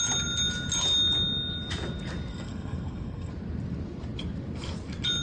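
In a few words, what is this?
call bell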